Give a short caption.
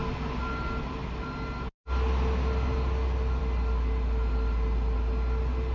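A truck's reversing alarm beeping in a steady series while the truck backs into an aircraft cargo hold, over a loud, constant low rumble.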